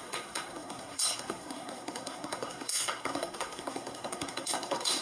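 A spoon scraping and clinking against a bowl and plates while sweetcorn is spooned onto taco shells. There are many light taps, with three sharper clinks about two seconds apart.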